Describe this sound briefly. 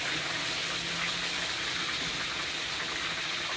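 Pre-boiled chicken pieces deep-frying in hot oil in a wok: a loud, dense sizzle full of crackles, the oil spitting readily because the chicken was boiled first.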